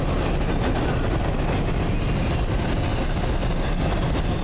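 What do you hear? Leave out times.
Freight cars of a CSX mixed freight train, open-top hoppers and gondolas, rolling past close by: steel wheels running on the rails, loud and steady.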